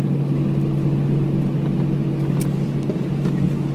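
Steady cabin noise inside an Airbus A319-114 taxiing after landing: an even drone from the idling engines with a constant low hum.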